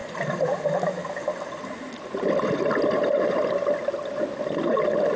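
Underwater bubbling and gurgling of scuba divers' exhaled air bubbles rising through the water, louder from about two seconds in.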